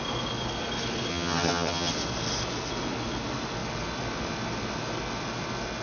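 Night-time insect calling: a thin, steady high-pitched trill that fades out about halfway through, over a constant background hiss. A brief rustle and click come about one and a half seconds in.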